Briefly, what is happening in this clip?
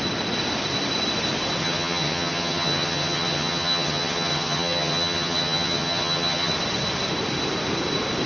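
A steady, even rushing noise with no breaks, with a thin high whine held on top of it.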